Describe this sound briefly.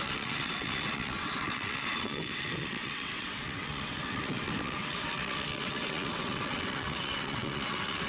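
Twin turbofan engines of an Embraer KC-390 military transport running steadily as it taxis.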